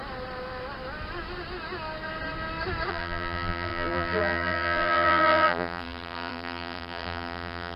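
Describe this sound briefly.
Radio-controlled model boat's motor whining as it runs across the water, its pitch shifting up and down with throttle and turns.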